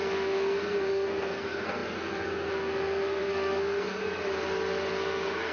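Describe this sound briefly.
Daewoo 175 LCV crawler excavator's diesel engine running under load: a steady drone with a strong constant tone that swells slightly now and then.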